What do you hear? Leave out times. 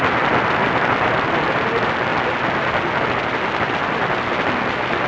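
Steady static hiss from an AM radio receiver tuned to 1490 kHz, the noise of long-distance reception of a weak station signal.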